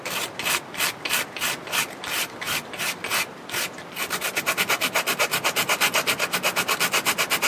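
Sandpaper rubbed by hand over the end of a birch bark strip, thinning it down. The strokes come about two or three a second, then quicken to a fast, even rhythm of about six a second over the second half.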